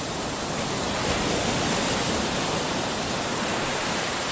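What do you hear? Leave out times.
Ocean surf.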